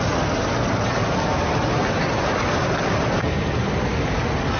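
Steady wash of indoor ambient noise in a large shopping arcade built around an indoor canal, even and hiss-like, with no distinct events.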